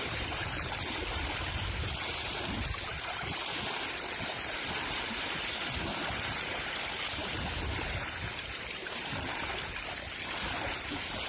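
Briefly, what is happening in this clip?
Wind gusting across a cell phone's microphone, making an uneven low rumble, with small lake waves lapping at the shoreline.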